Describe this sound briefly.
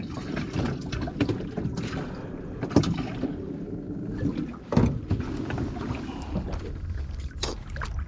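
Scattered knocks and clatter of fishing gear being handled in an aluminium boat, over a steady low rumble.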